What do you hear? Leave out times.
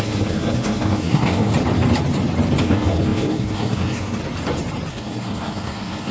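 Automatic network patch-cord assembly line running: a steady machine din with frequent clicks and knocks from its working stations.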